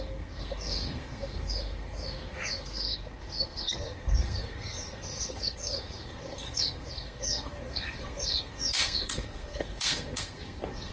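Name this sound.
bird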